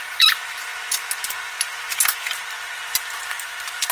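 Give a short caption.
Sparse clicks, scrapes and short squeaks of food being served: a fork against a frying pan and paper plates as fried sausages and onions go onto the bread.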